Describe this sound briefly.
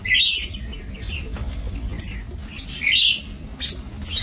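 A flock of lovebirds chirping.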